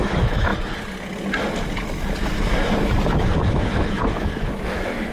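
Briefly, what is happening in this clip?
Specialized Turbo Levo electric mountain bike ridden down a rough dirt trail: a loud, steady rumble of tyres and rushing air with short rattling knocks from the bike.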